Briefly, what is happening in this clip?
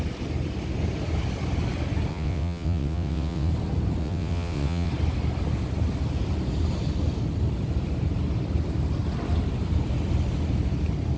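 Ferry under way: the steady low rumble of its engines.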